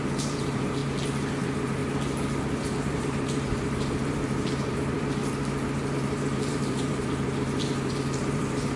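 Bombardier TRAXX electric locomotive moving slowly, giving a steady hum with a low drone under it and scattered faint ticks.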